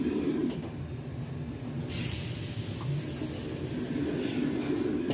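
Steady low roar of a commercial kitchen's gas wok burner and extraction hood. About one and a half seconds in, a loud sizzling hiss of food in the hot wok sets in, then eases.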